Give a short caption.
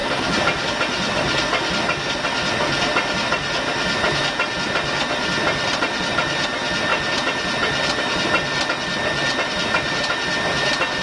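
A truck engine being cranked over on its starter motor without firing, turning at about 200 RPM, with a steady starter whine and an even, rapid pulsing.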